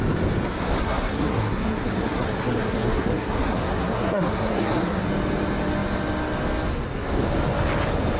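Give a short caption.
Wind rumbling on the microphone over motorcycle engines running, their pitch shifting now and then.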